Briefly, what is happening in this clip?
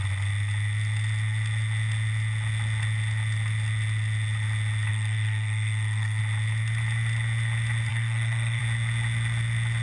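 Aventura amphibian ultralight's pusher engine and propeller running steadily, with a rushing hiss of wind and water as the hull skims across the lake.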